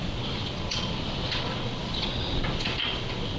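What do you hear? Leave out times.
Plastic action figure and toy motorcycle being handled: irregular clicks, knocks and scrapes of plastic parts against each other and on a wooden tabletop, with louder clusters now and then.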